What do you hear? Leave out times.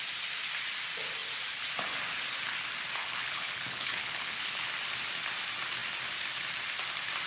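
Backed-up sewage gushing out of an opened overhead cast iron drain pipe and splashing down in a steady, rain-like rush: the contents of a main sewer line blocked by a clog, now pouring out.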